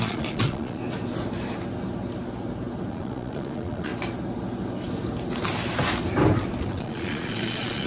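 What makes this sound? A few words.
handling noise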